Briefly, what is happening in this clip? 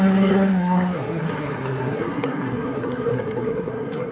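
Mitsubishi Carisma 1.8i's 88 kW four-cylinder engine revving hard under full throttle, its note climbing steadily as the automatic car accelerates.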